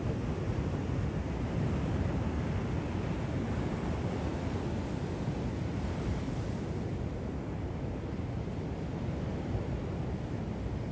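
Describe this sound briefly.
Surf breaking and washing up the beach in a steady rush, with wind buffeting the microphone and a few brief louder washes.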